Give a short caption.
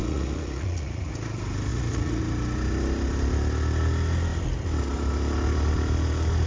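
TVS Raider 125's single-cylinder engine running under way while riding, over a steady low rumble.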